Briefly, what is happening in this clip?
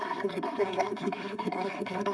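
Stepper motors of a Zonestar Z6F 3D printer converted to a pen plotter whining as the belt-driven X and Y axes move the pen while it draws.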